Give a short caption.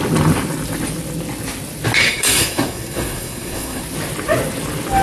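A metal ladle stirring mushrooms in a stainless-steel pot of boiling broth.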